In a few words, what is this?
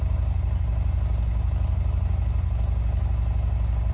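motorcycle engine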